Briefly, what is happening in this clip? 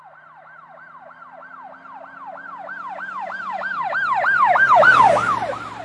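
Emergency vehicle siren in yelp mode.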